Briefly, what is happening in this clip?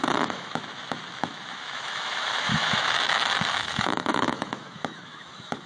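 Aerial fireworks shells going off in quick succession. A string of sharp cracks is broken by four heavier, longer bursts spread through the display, with stretches of rising hiss and crackle between them.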